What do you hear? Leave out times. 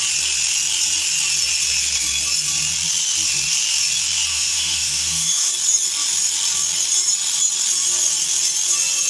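Handheld angle grinder with an abrasive disc grinding rust off a steel shovel blade: a steady hiss of disc on metal over a motor whine that wavers in pitch as the pressure changes.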